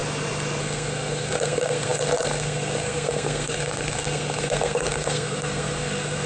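Thick raspberry purée poured from a small glass jug onto a soft whipped-cream and yogurt mixture in a glass bowl: soft wet patters and drips in two short clusters, about one and a half seconds in and again around four and a half seconds in.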